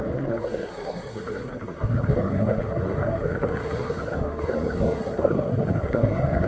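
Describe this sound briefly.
Scuba diver breathing through a regulator underwater.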